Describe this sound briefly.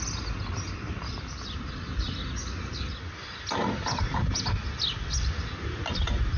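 Small birds chirping.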